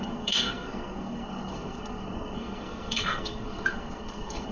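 A little water trickling into a food-chopper bowl of peas and avocado, with a few light clicks and knocks of handling.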